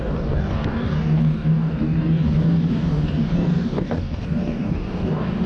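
A vehicle engine running with a steady low hum over city street noise, with one sharp click a little past three and a half seconds in.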